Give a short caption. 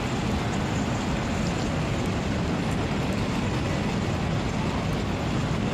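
Steady city street ambience: an even, low rumble of traffic with no distinct events.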